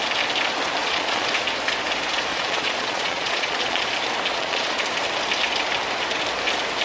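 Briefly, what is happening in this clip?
Steady rain falling on grass and splashing into a muddy puddle, a dense, even hiss.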